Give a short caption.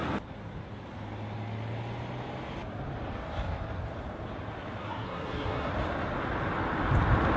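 A Volkswagen up! with a 1.0-litre three-cylinder petrol engine driving past at low speed.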